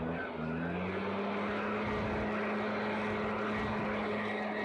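Gas leaf blower engine throttled up from idle in a few quick steps, then held at a steady high speed with a rush of air, blowing grass clippings off a concrete sidewalk.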